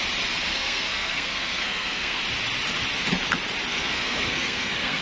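Steady hissing noise like rain, with one brief click about three seconds in.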